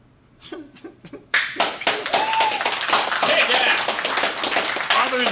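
Audience applause: a few scattered claps about half a second in, then a burst of dense clapping from about two seconds, with a cheer rising over it.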